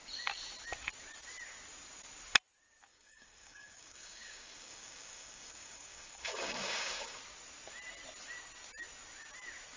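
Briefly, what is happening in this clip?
A hooked fish splashing in a shallow stream.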